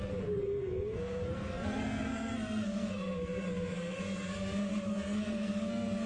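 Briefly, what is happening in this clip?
FPV quadcopter's brushless motors whining, heard from the onboard camera.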